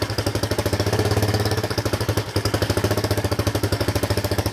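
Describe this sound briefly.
Electric starter cranking a freshly rebuilt Yamaha Warrior 350 single-cylinder four-stroke quad engine over with a fast, even pulsing, in two long cranks.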